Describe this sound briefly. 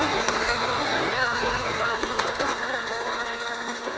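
Live-steam garden-scale locomotive, a Roundhouse Sandy River & Rangeley Lakes No. 24, running along the track with a steady hiss of steam and a few light clicks, heard up close from aboard the engine.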